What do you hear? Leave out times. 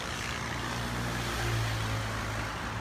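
Steady road traffic noise.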